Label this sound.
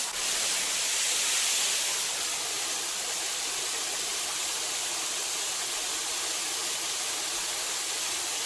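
truck engine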